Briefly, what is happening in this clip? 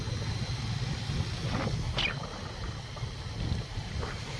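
Wind rushing over a phone microphone on a moving motorcycle, with the motorcycle's engine and road noise running underneath.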